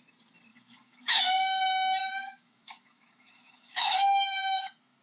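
Meerkat calling: two loud calls, each held at one steady pitch, the first about a second in and lasting over a second, the second shorter near the end, with a brief click between them.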